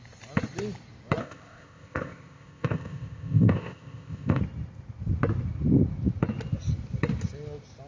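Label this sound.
basketball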